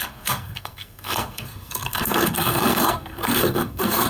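A few sharp plastic clicks in the first second and a half as a pencil is fitted into a hand-crank pencil sharpener. About halfway in, the crank turns and the blades shave a Prismacolor coloured pencil with a steady, rasping grind.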